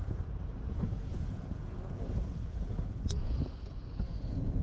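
Wind buffeting the microphone over the low rumble of a moving vehicle. A sharp click comes a little past three seconds in, followed by a faint, steady high tone lasting about a second.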